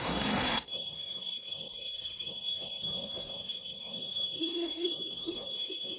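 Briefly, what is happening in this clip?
Ultrasonic lace machine running: a steady, high-pitched whine of several tones.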